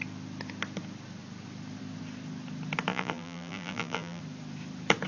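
Small push buttons clicking as the LCD controller board's OSD menu is worked: a few scattered presses, a quick run of several about two and a half seconds in, and the loudest near the end. A steady low hum runs underneath.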